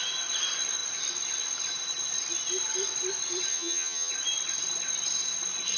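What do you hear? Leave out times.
Tropical forest chorus of cicadas and crickets.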